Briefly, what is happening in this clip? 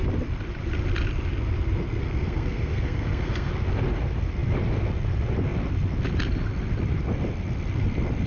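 Wind buffeting the microphone and bicycle tyres rumbling over rough, cracked concrete, with scattered sharp clicks and rattles from the bike.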